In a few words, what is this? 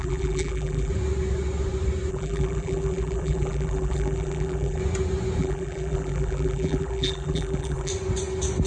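workshop noise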